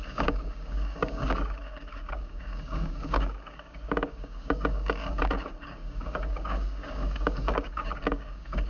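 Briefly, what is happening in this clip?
Nacra 17 catamaran hulls planing through choppy water at speed: a continuous rush of water and spray with frequent short slaps against the hulls. A heavy low rumble of wind buffets the microphone underneath.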